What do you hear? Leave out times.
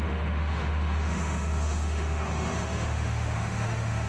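Fishing trawler's engine running with a steady low drone and a thinner hum above it that fades in and out.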